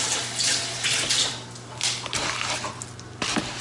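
Water splashing from a kitchen tap for about a second and a half, then stopping. In the second half come a few light knocks and soft squelches as hands work sticky bread dough in a plastic mixing bowl.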